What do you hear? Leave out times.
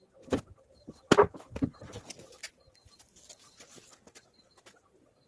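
Scattered knocks and thuds of a heavy Ural motorcycle being wheeled across and off a wooden trailer bed.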